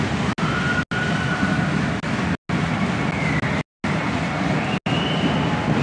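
Ice hockey arena crowd noise as the home side celebrates a goal, with siren-like tones sliding up and down over it. The sound cuts out completely for a split second several times.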